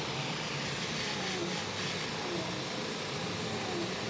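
An airbrush spraying temporary-tattoo paint through a stencil: a steady hiss of air over a low, even hum.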